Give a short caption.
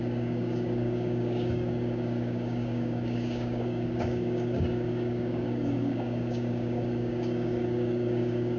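Sunbeam microwave oven running: a steady hum.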